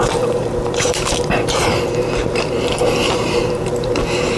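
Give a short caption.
Crisp corn taco shells crunching as they are bitten and chewed, with loud, irregular crunches and steady chewing in between. A faint steady hum runs underneath.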